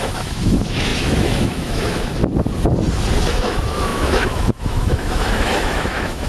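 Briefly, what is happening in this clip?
Wind rushing and buffeting over the microphone of a camera carried while skiing downhill.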